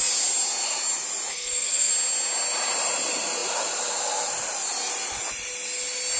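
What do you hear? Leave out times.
XREXS cordless handheld vacuum running on car floor carpet.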